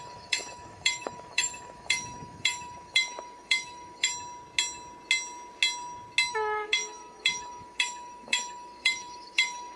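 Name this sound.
crossing bell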